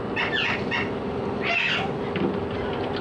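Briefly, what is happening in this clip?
Short, harsh calls from parakeets in a breeding aviary.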